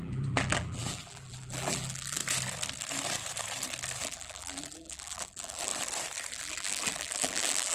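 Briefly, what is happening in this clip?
Thin clear plastic wrapping crinkling and crackling as a plastic food container is handled and unwrapped by hand, with many sharp crackles.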